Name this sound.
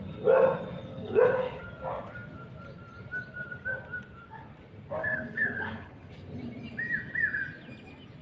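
dog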